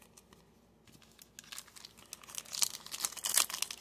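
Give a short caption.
Plastic wrapper of a Topps Chrome trading-card pack crinkling as it is gripped and torn open.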